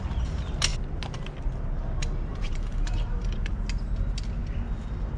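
Scattered light clicks and taps at an irregular pace, the sharpest about a second in, over a steady low rumble.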